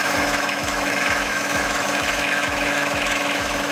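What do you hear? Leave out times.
Bench milling-drilling machine running with a steady motor hum and mechanical noise.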